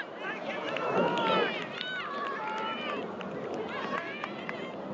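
Young voices shouting calls across an open rugby pitch during play: several short, high-pitched shouts over a steady outdoor noise.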